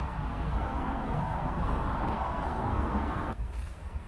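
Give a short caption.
Road and engine noise heard inside a moving car's cabin.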